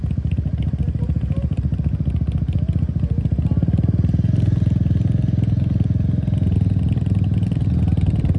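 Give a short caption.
Motorcycle engine running close by as the bike rolls slowly at low revs, a steady rumble throughout.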